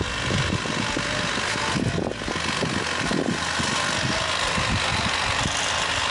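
Corded electric knife running steadily, its motor buzzing as the reciprocating blades cut a fillet from a bass.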